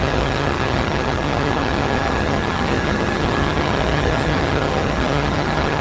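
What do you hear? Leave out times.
Ship's engine-room machinery running: a loud, steady din with a low hum and a thin, high steady whine over it.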